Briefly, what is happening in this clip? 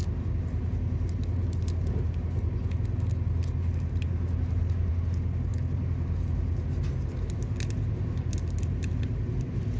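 Steady low rumble of a Shatabdi Express train running, heard inside the passenger coach. Over it come light irregular clicks and crinkles as a paper sachet is handled and emptied into a cup.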